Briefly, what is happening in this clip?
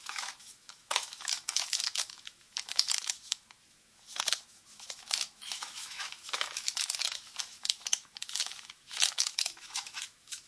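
Cardboard box insert and paper and plastic packaging being handled and opened by hand: sharp taps and knocks mixed with rustling and crinkling.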